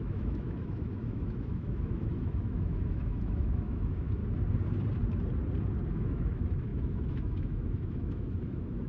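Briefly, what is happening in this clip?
Automatic tunnel car wash heard from inside the car's cabin: water spray and the wash brushes and cloth strips working over the body and windshield, a steady muffled rumble.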